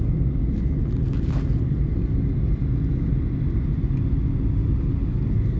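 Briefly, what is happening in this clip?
Steady cabin noise inside a jet airliner in flight: a constant low rumble of engines and rushing air, unchanging throughout.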